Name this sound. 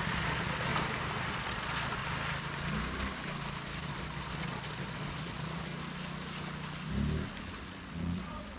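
insects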